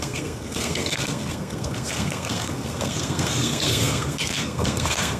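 Dry banana-leaf fibre strips rustling and clicking faintly and irregularly as hands lift them and thread another strip through in an over-under weave.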